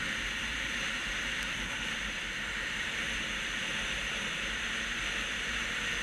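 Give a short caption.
Steady wind rush over a helmet-mounted camera on a moving motorcycle, with the motorcycle's engine faintly underneath, its pitch rising and falling gently as the rider changes speed.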